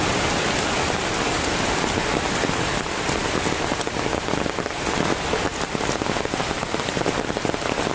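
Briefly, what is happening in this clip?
Heavy tropical rain pouring down onto foliage and roofs: a dense, steady hiss full of countless individual drop hits.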